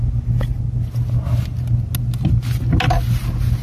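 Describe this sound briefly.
Irregular light clicks and clinks of steel clutch plates in a 6T45 automatic transmission's 2-6 clutch pack being handled and lifted out of the case.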